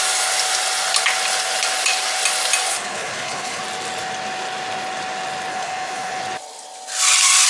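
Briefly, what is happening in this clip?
Bacon, broccoli and tofu sizzling in a frying pan while a wooden spoon stirs and scrapes, over the steady thin whine of an induction hob.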